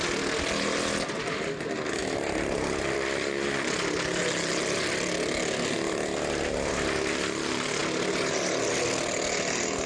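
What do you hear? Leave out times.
Motorcycle engine running hard as it circles the wooden wall-of-death well, its pitch wavering up and down with the laps.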